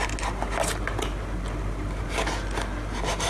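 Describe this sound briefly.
A thin metal blade scratching and scraping at the seal on the edge of a small cardboard retail box.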